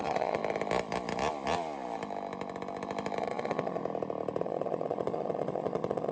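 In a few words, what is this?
chainsaw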